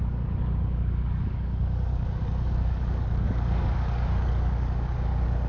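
Massey Ferguson 148's 2.5-litre three-cylinder diesel engine running steadily, heard close up from on the tractor.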